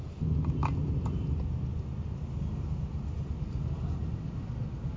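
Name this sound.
tongs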